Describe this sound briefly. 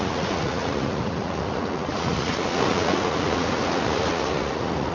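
Small lake waves breaking and washing over sand and stones at the shoreline, a steady churning hiss that swells and falls.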